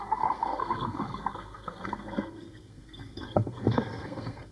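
Liquid being poured into a glass, a splashing stream that starts suddenly.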